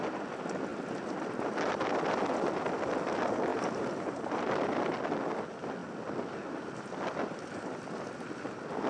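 Wind rushing over the microphone, mixed with a mountain bike's tyres rolling and crunching over a gravel track at downhill speed; the rush swells about one and a half and four and a half seconds in.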